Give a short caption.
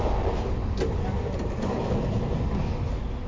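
Passenger train running.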